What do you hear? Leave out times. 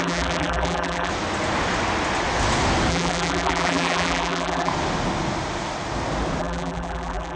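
Steady loud roar of road traffic on the bridge roadway beside the walkway, swelling several times as vehicles pass close by.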